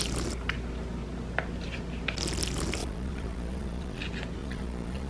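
Soft mouth sounds of applesauce being sucked from a plastic squeeze pouch: a few small clicks and squishes, with one longer sucking sound about two and a half seconds in.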